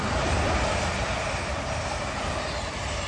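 Double CrossCountry Voyager diesel multiple unit, a class 220 leading a class 221, passing close at speed: underfloor diesel engines and wheels on rail. It builds to its loudest about half a second in and stays loud as the coaches go by.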